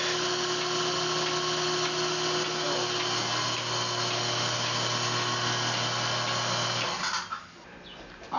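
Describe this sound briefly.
Bucket milking machine running steadily while it milks a cow: a constant motor hum and hiss from the vacuum system.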